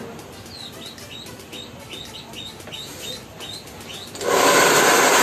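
A small bird chirps over and over, short high chirps about three a second. About four and a half seconds in, a hand-held hair dryer switches on and blows with a loud, steady rush of air.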